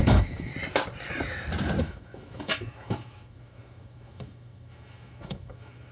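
Close handling noise: a loud thump just after the start, then rustling and a few light knocks and clicks that thin out, over a steady low hum.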